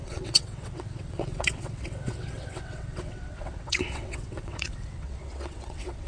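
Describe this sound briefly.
Close-miked chewing and biting of crunchy food.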